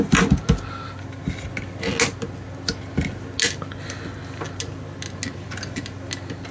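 Small handling sounds of clay-modelling tools on a tabletop: a cluster of clicks and taps at the start, then single sharp taps about two and three and a half seconds in, as a plastic rolling pin and a metal blade are picked up and set down. In between it is faint.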